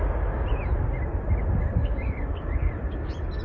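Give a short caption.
Distant jet airliner taking off, its engine noise slowly fading as it climbs away, with small birds chirping.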